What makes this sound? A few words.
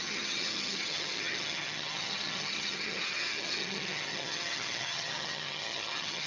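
angle grinder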